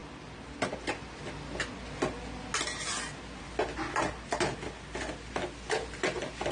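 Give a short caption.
Metal spatula stirring and turning boiled potatoes and onion in a nonstick frying pan: irregular clinks and knocks against the pan, with a few longer scrapes along its bottom.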